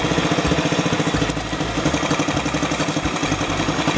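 Yamaha Majesty 125 FI scooter's single-cylinder four-stroke engine idling through an aftermarket stainless muffler, a steady fast pulsing exhaust note.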